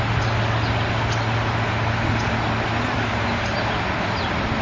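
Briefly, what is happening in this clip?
Steady shoreline background noise with a low, even hum, and faint short high-pitched bird chirps scattered through it.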